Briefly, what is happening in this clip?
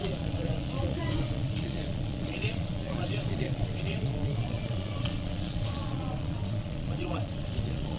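Meat and vegetables sizzling on a teppanyaki griddle, with a metal spatula scraping and tapping on the steel now and then. A steady low hum and background restaurant chatter run underneath.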